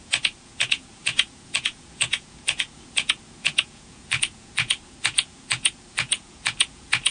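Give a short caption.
Fast typing on Kailh Crackle Ice clicky box switches under GMK ABS Cherry-profile keycaps, on an FR4 plate in a Tofu60 aluminum case: a dense clatter of crisp clicks.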